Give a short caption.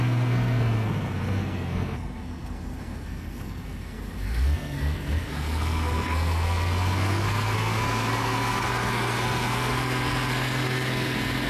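Diesel engines of a JCB backhoe loader and a log-laden Shaktiman truck running and revving hard, their pitch rising and falling repeatedly, as they strain to free the truck bogged down in deep mud.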